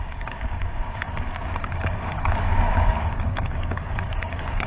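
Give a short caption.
Wind rumble and the hiss of wet road from a camera on a bicycle ridden in the rain.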